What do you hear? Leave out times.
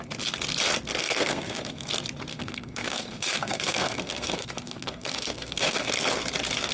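Trading card pack wrappers being torn open and crinkled in quick succession as cards are pulled.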